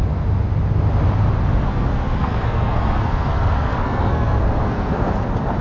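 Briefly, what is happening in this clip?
Road noise of a car being driven through city traffic.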